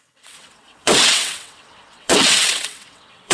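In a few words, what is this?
power tool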